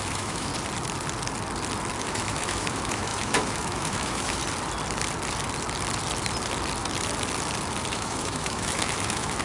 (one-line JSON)
{"title": "Contención Island Day 23 inner north - Walking to the sounds of Contención Island Day 23 Wednesday January 27th", "date": "2021-01-27 08:05:00", "description": "The Poplars High Street Hawthorn Road Back High Street West Avenue Ivy Road\nAt the back of a car park\nbehind a church\none car\nUnseen\na dunnock sings from undergrowth\nWoodpigeons display on the rooftops\nthe male’s deep bow and tail lift\nPeople walk along the street\nlooking ahead most don't see me\none man does he gives me a thumbs up", "latitude": "55.01", "longitude": "-1.62", "altitude": "66", "timezone": "Europe/London"}